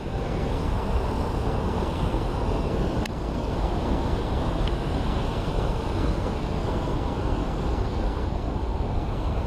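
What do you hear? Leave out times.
Loud, steady rush of a waterfall's falling water and spray.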